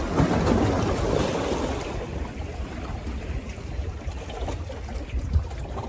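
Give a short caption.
Sea waves washing against shoreline rocks, surging and ebbing, with wind rumbling on the microphone.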